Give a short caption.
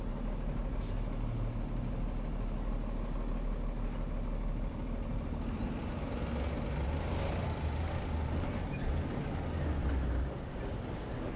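Steady low rumble of engine and city traffic while driving.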